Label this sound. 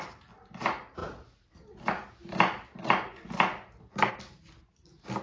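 knife chopping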